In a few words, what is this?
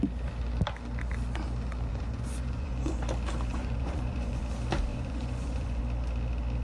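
room hum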